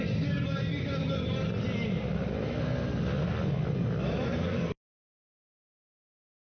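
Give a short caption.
Small mini speedway motorcycle engines running.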